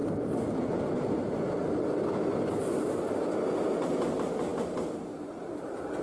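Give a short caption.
JR Freight EF66 electric locomotive running light across a steel railway bridge.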